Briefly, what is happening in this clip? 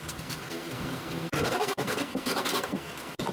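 Hammer driving nails into a wooden frame.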